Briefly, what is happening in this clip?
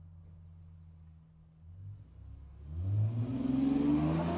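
2002–2003 Acura TL Type-S 3.2-litre V6, straight-piped with the mufflers removed, accelerating hard at wide-open throttle past the microphone. After a faint low hum.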